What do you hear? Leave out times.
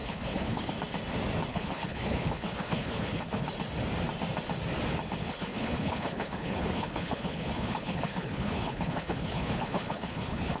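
Empty oil tank wagons of a freight train rolling past, their wheels beating a steady clickety-clack over the rail joints.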